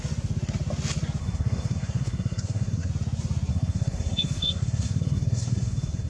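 An engine running steadily with a low, rapid pulse; two short high chirps about four seconds in.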